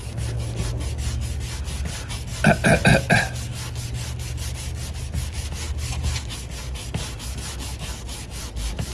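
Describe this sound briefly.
Hand sanding block with sandpaper rubbing back and forth over primer on a 1972 Datsun 240Z's steel door, in quick even strokes, feathering the primer edges around a filled door ding.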